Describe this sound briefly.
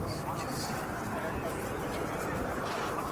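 Low outdoor background noise with faint distant voices, with no clear sound event.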